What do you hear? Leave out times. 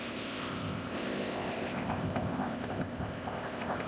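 Small quad bike (ATV) engine revving as it pulls away.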